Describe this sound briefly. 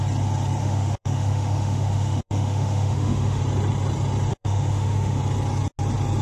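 Hydraulic straw baler's power unit running: a steady low hum from its motor, pump and cooling fan, unchanged throughout.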